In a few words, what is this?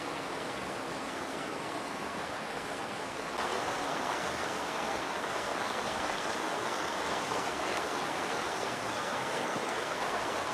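river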